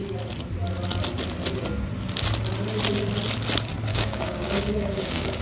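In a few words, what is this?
plastic bag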